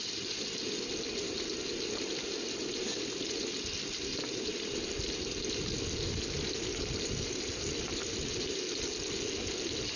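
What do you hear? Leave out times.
Whole striped red mullet frying in hot oil, the oil sizzling and bubbling steadily around the fish, with a couple of short clicks.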